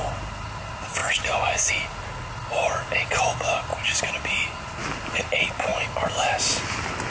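A man whispering in short phrases with hissy consonants.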